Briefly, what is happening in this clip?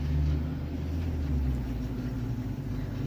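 Air conditioner running: a steady low hum with a hiss over it.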